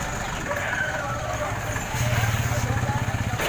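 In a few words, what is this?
bus engine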